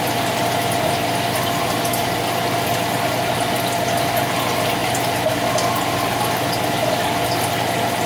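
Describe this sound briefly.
Water running through an aquarium sump, a steady flowing, trickling noise over a steady hum, with a few faint ticks.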